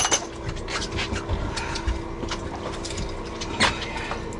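Fishing reel being cranked with a fish on the line: a run of ratcheting gear clicks, with sharp knocks just after the start and again near the end. A steady engine hum sits underneath.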